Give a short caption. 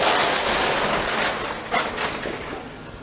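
A cross-guard longsword being handled and drawn out of its leather sheath.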